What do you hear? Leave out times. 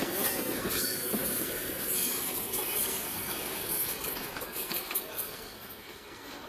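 SuperVia series 700 electric multiple unit pulling out of the station: a whine that rises slowly in pitch as it gains speed, over the rumble and clickety-clack of its wheels on the rails.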